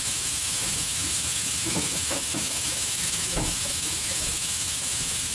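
Sliced mushrooms sizzling steadily in a hot frying pan. A few short knocks come between about two and three and a half seconds in, the last the loudest.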